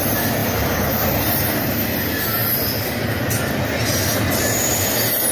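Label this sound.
freight train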